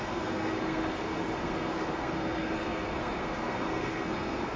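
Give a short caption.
EP20 electric locomotive moving slowly with a double-decker passenger train.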